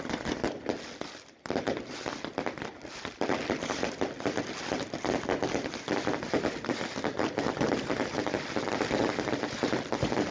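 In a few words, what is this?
fireworks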